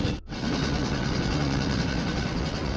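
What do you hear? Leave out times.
Motorboat engine running steadily, heard from on board.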